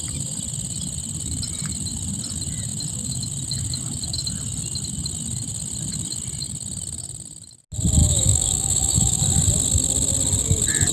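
Steady, high-pitched chirring of field insects such as crickets, with a low rumble underneath. The sound breaks off briefly about seven and a half seconds in and resumes, the rumble heavier afterwards.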